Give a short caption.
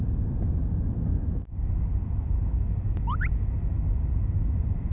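Joetsu Shinkansen train running at speed, heard from inside the passenger cabin: a steady low rumble and rush of running noise with faint high whining tones.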